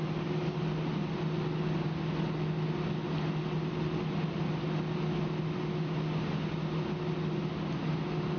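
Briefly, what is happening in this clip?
Steady cabin hum of an Airbus A320 taxiing after landing, with a low drone held at one pitch and a fainter higher tone above it.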